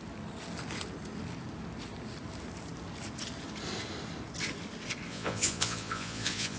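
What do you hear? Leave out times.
Small metal parts of a VW mechanical fuel pump clicking and clinking as it is taken apart by hand: scattered light taps.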